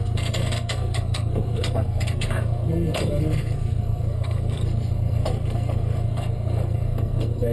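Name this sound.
car engine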